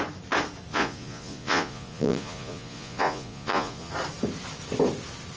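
Chalk striking and scraping on a blackboard while writing: a series of irregular sharp taps.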